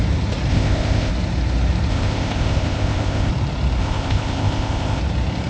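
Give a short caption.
Low, steady rumble of road vehicle engines as a slow line of vehicles led by a fire engine approaches.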